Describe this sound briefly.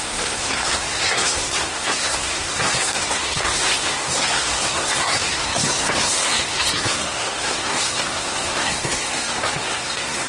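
A column of soldiers marching off on foot: many overlapping footsteps and knocks of gear.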